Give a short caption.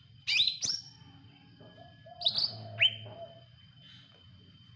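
Caged cucak rante leafbird singing in short bursts.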